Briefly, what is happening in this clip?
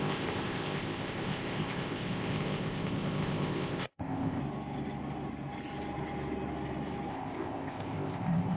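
Three-roll pipe bending machine running steadily. Its small electric motor of about 1 kW drives the rolls through a belt and a worm gearbox.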